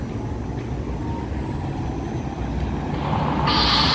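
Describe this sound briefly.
City bus driving past with low road rumble.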